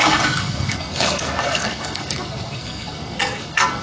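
Water splashing and trickling as it is scooped out of a large glazed ceramic water jar and poured into a stainless steel bowl. Two sharp knocks come near the end.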